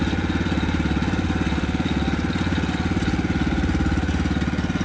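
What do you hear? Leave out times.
Outrigger fishing boat's engine running steadily under way, with the hiss of water rushing past the hull.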